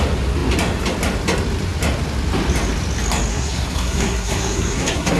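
Steady low rumble of heavy diesel bus and truck engines, with many sharp clanks and knocks, and a faint high squeal for a couple of seconds in the middle.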